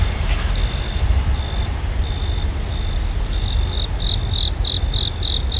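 Insects chirping: a repeated high chirp, about two a second at first, then louder and quicker, about three a second, in the last two seconds. A continuous high trill runs beneath it, along with a low rumble.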